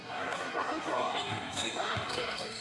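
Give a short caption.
Game sounds in a gymnasium.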